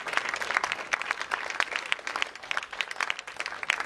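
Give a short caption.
Audience applauding: dense, sustained clapping from many hands.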